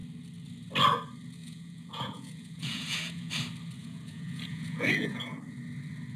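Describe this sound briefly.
Black Labrador retriever barking at a hole in the ground.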